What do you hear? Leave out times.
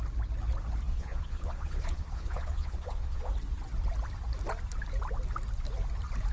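Small river flowing past the bank, with irregular little gurgles and trickles over a steady low rumble.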